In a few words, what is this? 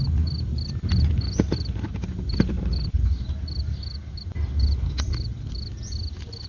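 insect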